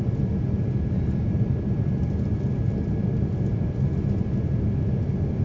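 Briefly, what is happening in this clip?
Steady roar of a jet airliner in cruise heard inside the passenger cabin: engine and airflow noise, deep and unchanging, with a faint steady whine above it.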